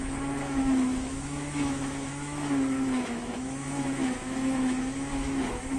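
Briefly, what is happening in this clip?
Brushcutter (string trimmer) engine running at high speed, its pitch wavering up and down as it cuts grass.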